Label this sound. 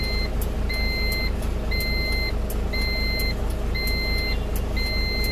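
reversing alarm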